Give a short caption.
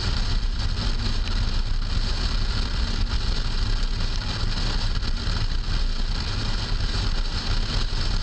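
A 2008 Hyundai Sonata driving on wet roads, heard from a camera on its trunk: a steady rush of wind and tyre noise with the hiss of rain.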